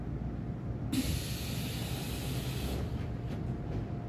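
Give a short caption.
Busan Metro Line 1 thyristor-chopper subway car running, heard from inside the car: a steady low rumble with a faint steady hum.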